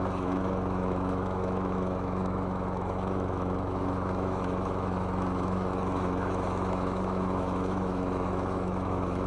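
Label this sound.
lawn mower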